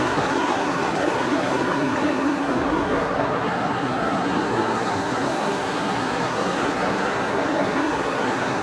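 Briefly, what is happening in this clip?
Large heavy-duty face lathe running: a steady whir of its electric drive motor and gearbox, with a faint steady hum running through it.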